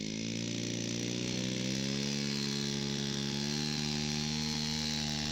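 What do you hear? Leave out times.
Giant-scale RC plane's engine and propeller running on the ground.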